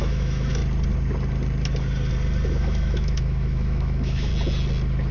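Boat outboard motor running steadily at trolling speed, a constant low hum, with a brief hiss about four seconds in.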